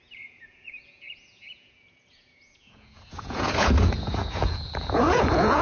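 A few faint, short high chirps, then from about three seconds in, loud rustling and handling noise with a sharp knock about a second later.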